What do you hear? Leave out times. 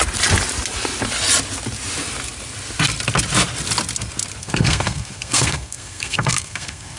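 Irregular rustling, clicks and light knocks of handling inside a car: clothing rustling and a hand brushing against the plastic trim and wiring under the dashboard.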